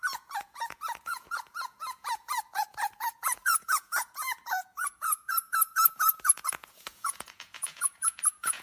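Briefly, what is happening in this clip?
Recorded sound of a hurt puppy whimpering.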